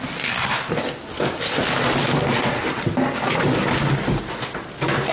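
Plastic wrap crinkling and cardboard packing rustling as a plastic-wrapped metal grill panel is handled and lifted out of its box.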